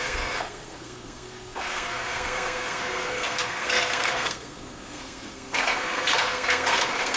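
Brother MFC multifunction printer running in stretches of mechanical whirring, stopping twice for about a second, with bursts of sharp clicks and taps in the second half.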